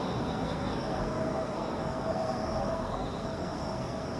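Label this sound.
distant traffic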